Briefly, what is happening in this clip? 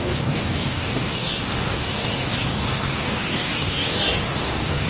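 Outdoor natural ambience: a steady, high-pitched insect drone with a fine pulse, scattered faint crackles and chirps, and a low rumble beneath.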